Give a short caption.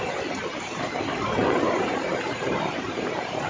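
Heavy rain pouring down on dense tree foliage, a steady hiss that swells now and then.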